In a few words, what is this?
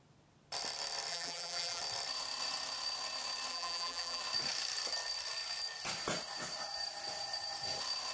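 alarm clock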